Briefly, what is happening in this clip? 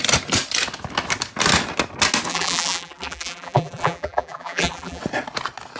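Cardboard Topps Chrome hanger boxes being torn open by hand, and the foil-wrapped card packs inside being pulled out and handled.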